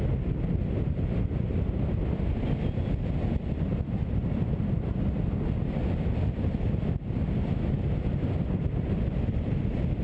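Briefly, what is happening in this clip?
Steady wind rush on the microphone over a Suzuki DR800 motorcycle's single-cylinder engine, running at an even cruising speed on the road.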